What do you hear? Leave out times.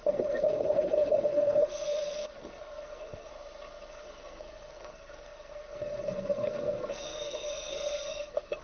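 Scuba diver breathing underwater through a regulator.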